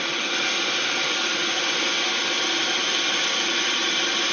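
Food processor motor running steadily at full speed with a high whine, whipping a pink batter in its bowl.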